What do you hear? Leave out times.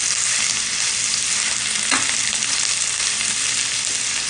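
Greens, onions and peppers sizzling in a nonstick frying pan while being stirred with a wooden spoon, with a few sharp knocks of the spoon against the pan.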